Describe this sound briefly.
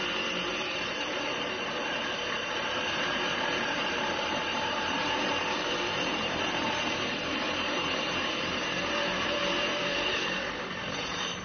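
Homemade table saw driven by a reused water-pump motor.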